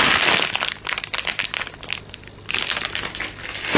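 Plastic snack packaging crinkling and crackling as it is handled, in irregular spells, loudest in the first second.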